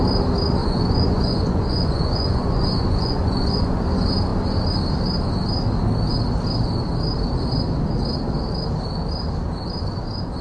Late Night Crickets, Santa Fe
NM, USA